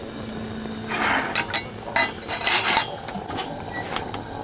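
A lit Coleman pressure lantern being handled: a run of sharp metallic clicks and clinks from the lantern's parts, mostly between one and three and a half seconds in, over the steady hiss of its burner.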